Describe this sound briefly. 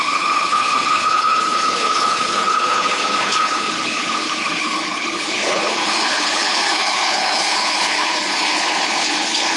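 Fire engine siren wailing in one long slow rise and fall, growing fainter as the truck drives off, over city traffic noise.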